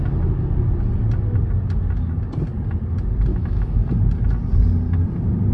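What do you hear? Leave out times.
Jaguar XKR's supercharged V8 heard from inside the cabin while driving, over a steady rumble of road noise.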